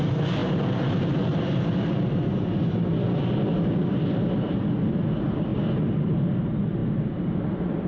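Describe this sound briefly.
Boeing B-52 Stratofortress's eight Pratt & Whitney TF33 turbofans at takeoff power as the bomber climbs out past and away.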